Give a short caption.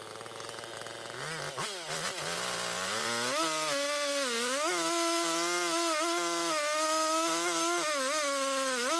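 Two-stroke chainsaw bucking a shagbark hickory log. It idles.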